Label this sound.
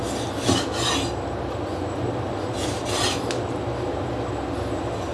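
cleaver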